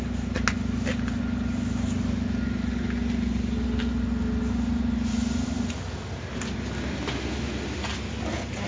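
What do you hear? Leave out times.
A city bus engine idling nearby.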